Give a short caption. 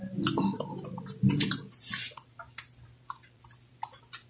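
Close-miked chewing of a mouthful of rice.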